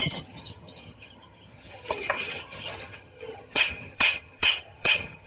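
Hammer striking a disc harrow's metal bearing hub, five sharp ringing blows in quick succession in the second half, while working on a bearing that has failed because its grease dried out.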